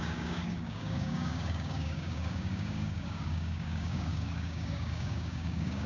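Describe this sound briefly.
Engines of several front-wheel-drive demolition-derby cars revving and racing together, their pitch rising and falling again and again.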